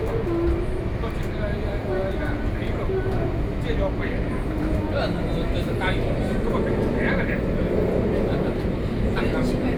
East Nanjing Road Station, Shanghai - Line 10 (Shanghai Metro)
Arrival voice inside in front of the station, Walking inside the station, Binaural recordings, Zoom H6+ Soundman OKM II
Huangpu, Shanghai, China, 1 December 2013